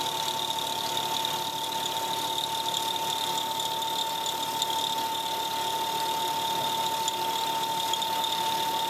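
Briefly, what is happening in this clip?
CNC milling machine cutting a four-start worm thread with a small milling cutter under flood coolant. The machine gives a steady high whine over the hiss of cutting and coolant spray, unchanging throughout.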